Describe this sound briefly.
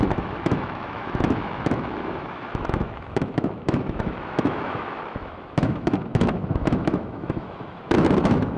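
Fireworks display: aerial shells bursting in quick succession, many sharp bangs with a continuous crackle between them.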